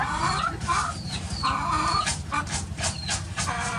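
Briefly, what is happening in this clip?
Chicken clucking in a run of short calls, over repeated high, short falling chirps and a steady low hum.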